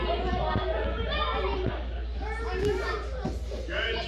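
Children's voices talking and calling out, with two light knocks, one a little under a second in and another about two seconds in.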